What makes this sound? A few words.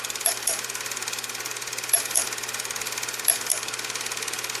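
wind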